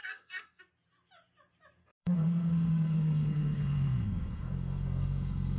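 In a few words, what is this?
motorcycle engine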